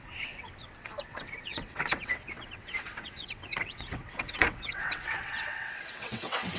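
Game fowl chicks peeping: many short high calls, each falling in pitch, scattered through, with a few light knocks.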